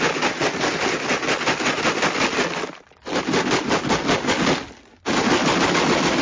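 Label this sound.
jug of rocks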